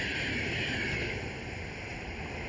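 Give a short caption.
Passenger train of coaches hauled by a DB Class 103 electric locomotive passing at speed.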